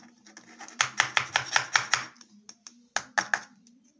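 A quick run of light taps and clicks at the neck of a glass bottle as baking soda is shaken into it, several a second for about a second, then a few more near the end.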